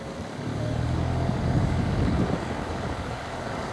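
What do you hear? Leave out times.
John Deere 5065E tractor's three-cylinder diesel engine running.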